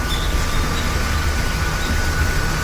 water fall, Shoseien, Kyoto - dark green lights, subtle maple leaves ornaments above
gardens sonority
birds, crow, traffic noise